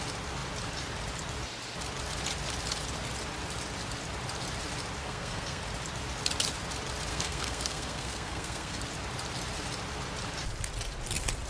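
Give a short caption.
Autumn leaves falling through a forest: a steady rain-like rustling hiss.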